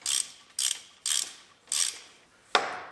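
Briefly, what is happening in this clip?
Hand ratchet wrench clicking in quick back-and-forth strokes as intake manifold bolts are loosened on a V8 engine.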